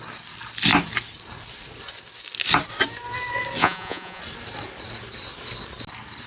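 Cleaver chopping fresh herbs on a wooden cutting board: three separate sharp knocks of the blade on the board, the first about a second in and the loudest.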